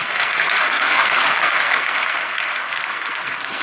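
Audience applauding, swelling within the first second and then slowly dying away.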